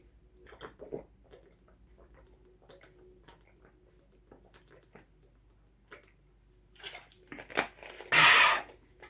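A man drinking from a plastic bottle: soft gulps, mouth sounds and light bottle clicks, then a short, loud, breathy burst near the end as he lowers the bottle.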